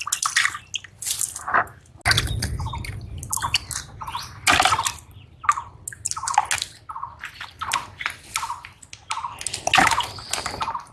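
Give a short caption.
Live fish thrashing in a plastic bucket of water: irregular splashes and drips.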